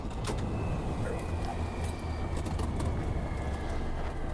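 Antonov An-26 turboprop engines running: a deep steady drone with a faint high whine that slowly falls in pitch, and a few sharp clicks.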